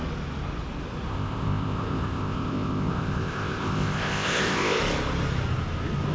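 Car driving past on the street: a steady low engine hum, with tyre and road noise swelling to a peak about four seconds in as it passes, then fading.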